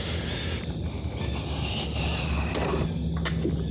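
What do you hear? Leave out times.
Insects, likely crickets, trilling steadily at a high pitch.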